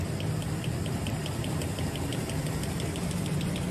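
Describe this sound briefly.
Lemu Group Mida LI220 RFID label inspection machine running with a steady low hum.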